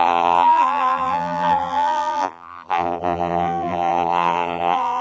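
A dog's long, wavering whining cries, in two drawn-out stretches broken by a short pause about two seconds in.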